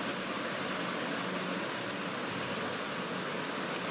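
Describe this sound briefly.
Steady, even hiss of background noise with no change throughout.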